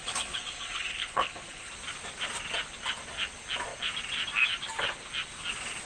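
Short, high animal calls repeating several times a second, with a single sharp click about one and a half seconds in.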